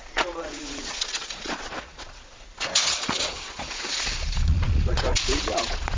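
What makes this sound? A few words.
threshing stick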